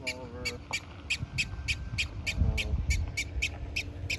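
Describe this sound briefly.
Black-tailed prairie dog giving its alarm call.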